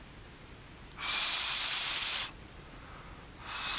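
Two long, breathy blows through cupped hands, each lasting about a second and a quarter and a second or so apart: a loud hiss with a faint whistle in it.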